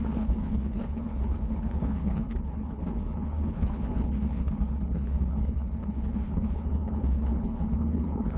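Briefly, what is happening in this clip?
Steady low rumble of wind buffeting an action camera's microphone and tyres on asphalt, on a road bike riding at about 50 km/h.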